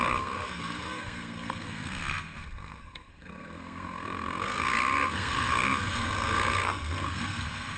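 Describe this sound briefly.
Motocross bike engine heard from the bike itself, revving up and down as it accelerates and shifts, with several brief throttle-offs.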